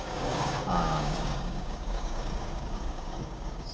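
A car driving at night: a steady low rumble of engine and road noise as heard inside the car, with a brief fainter pitched sound about a second in.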